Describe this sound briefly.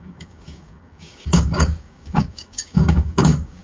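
Irregular clicks, knocks and low rustling thumps of gloved hands handling brass water-pipe fittings and a ball valve.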